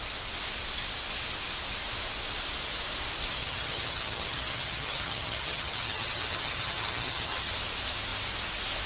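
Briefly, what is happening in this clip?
Steady rain falling, an even hiss.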